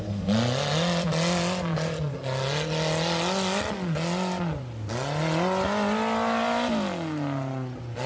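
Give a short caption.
Small homemade tractor's engine revving up and down again and again as it is driven through mud.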